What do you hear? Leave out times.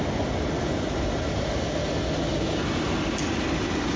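Brückner gas-heated stenter frame running.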